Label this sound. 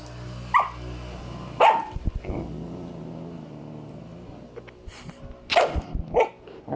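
dog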